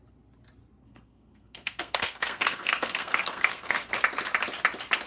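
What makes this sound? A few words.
audience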